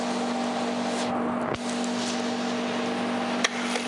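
Multi-flavour soda fountain dispenser pouring fizzing soda into a glass, an even hiss over a steady machine hum. The hiss thins briefly near the middle, and there is one sharp click near the end.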